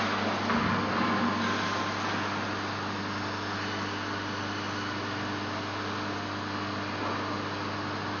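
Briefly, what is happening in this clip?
Room tone: a steady low electrical hum under a faint hiss.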